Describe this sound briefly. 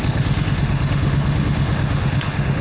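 Motorcycle engine running steadily with a fast low pulsing exhaust note.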